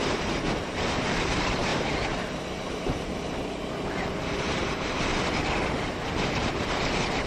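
Ducati Scrambler Sixty2's air-cooled 399 cc L-twin engine running at a steady cruise, under heavy wind noise on the microphone.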